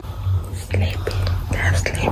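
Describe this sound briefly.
A woman whispering, too soft for words to be made out, over a steady low hum.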